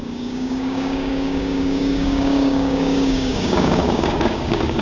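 Chevrolet Camaro engine and exhaust holding a steady note as the car drives past, then turning louder and rougher under hard acceleration about three and a half seconds in, with a few sharp cracks from the exhaust.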